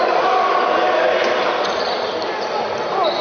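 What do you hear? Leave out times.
Crowd chatter and shouting in a large sports hall during a basketball game, with a basketball bouncing on the hardwood court.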